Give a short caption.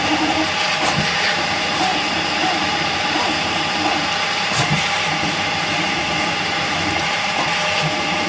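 Prusa MK4 3D printer fitted with a pellet extruder, running a print: a steady, faint whine of stepper motors with scattered clicks as the print head moves.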